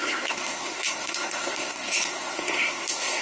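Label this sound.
washi tape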